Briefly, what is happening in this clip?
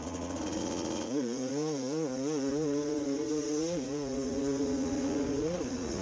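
Beta RR 300 single-cylinder two-stroke enduro motorcycle engine.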